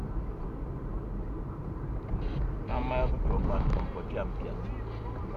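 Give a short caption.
Steady low engine and road rumble of a car driving slowly, heard from inside the cabin.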